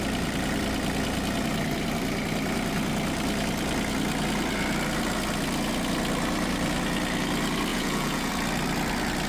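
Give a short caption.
Ford New Holland TC18 tractor's three-cylinder diesel engine idling steadily. It keeps running with the key out and the battery disconnected, refusing to shut off.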